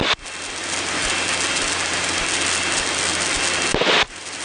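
Cessna 150 cockpit noise in flight: a steady rushing hiss over the low drone of its four-cylinder Continental O-200 engine, cutting in just after the start and cutting off abruptly near the end.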